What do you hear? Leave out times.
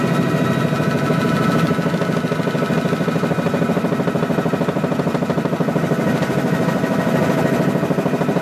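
Helicopter's engine and rotor heard from inside the cabin in flight: a steady drone with a rapid, even pulsing beat and several steady high whining tones over it.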